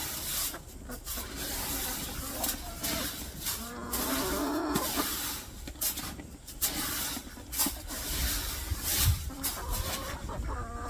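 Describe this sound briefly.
Chickens clucking on and off, over scattered clicks and rattles of dry feed being scooped out of a galvanized metal trash can.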